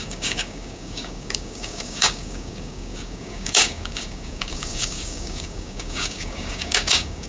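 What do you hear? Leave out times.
Laser-cut wooden kit parts being handled and pressed together by hand: scattered small clicks and taps of wood on wood, with a few brief rubbing and rustling sounds in between.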